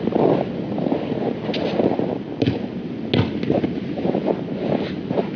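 A few short sharp knocks over a quiet outdoor background: a faint one about one and a half seconds in, then two clearer ones under a second apart about two and a half seconds in.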